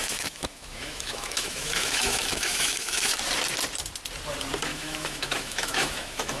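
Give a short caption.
Footsteps and brush moving through dry leaf litter and undergrowth: irregular rustling and crunching with many sharp crackles, close to the microphone.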